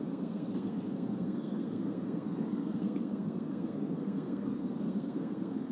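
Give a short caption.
Outdoor summer-evening ambience from a nest cam: a steady high-pitched insect drone over a low, even rumble.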